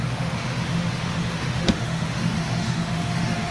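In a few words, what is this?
air blower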